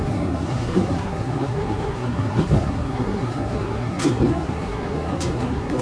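KiHa 187 diesel railcar running at speed, heard from the front of the train: a steady low rumble of the diesel engine and wheels on the rails, with a couple of short clicks about four seconds in.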